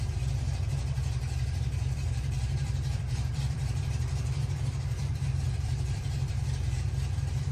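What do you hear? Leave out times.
Chevy Nova's engine, on a new Quick Fuel Brawler carburetor, idling steadily on its first run after a rebuild of the intake, valve covers and carb, with the ignition timing not yet set.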